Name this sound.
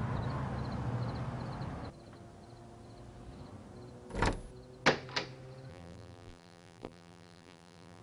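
door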